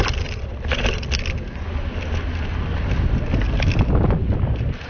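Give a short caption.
Mountain bike being ridden over a rough trail: wind buffets the microphone in a steady low rumble, and the bike rattles and clatters over bumps in many quick knocks.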